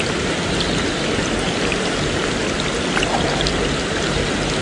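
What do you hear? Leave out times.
Steady rushing hiss of water with scattered small ticks like falling drops, from light rain and the flooded water's surface.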